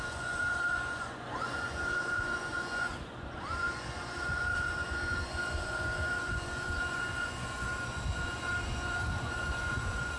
Soundscapes > Urban
electric leaf blower in quad
leaf-blower, electric, general-noise, background-noise